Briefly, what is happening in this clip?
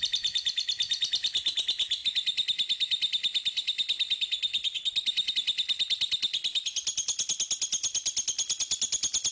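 Fischer's lovebird singing its long 'ngekek'.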